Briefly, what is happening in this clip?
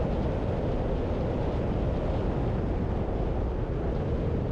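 Steady road noise of a car driving: a low, even rumble of tyres and wind that holds constant without rises or breaks.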